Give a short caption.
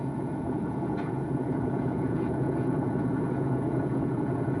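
Engine idling steadily: a constant, even drone that does not change pace.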